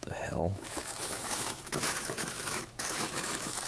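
Tissue paper crinkling and rustling as hands pull it back inside a cardboard shoebox, with a few sharp crackles around two seconds in and a short lull near three seconds. A man says "No" about half a second in.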